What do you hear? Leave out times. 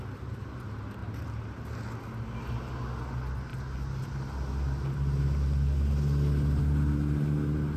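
Road traffic on a nearby street.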